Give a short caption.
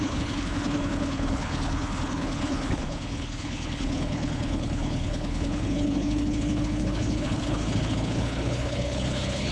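Volkswagen Bay Window bus on the move, its air-cooled flat-four engine running with loud tyre and road noise, heard from under the body beside a wheel.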